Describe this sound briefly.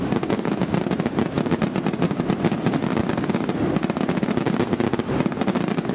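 Daytime fireworks display: a dense, unbroken barrage of bangs and crackling that keeps up without a pause.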